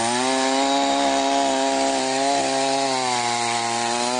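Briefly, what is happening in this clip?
A new New West two-stroke chainsaw with a 22-inch bar cutting through a thick sonokeling (Indian rosewood) trunk, running steadily under load. Its pitch sags briefly a few times as the chain bogs in the cut.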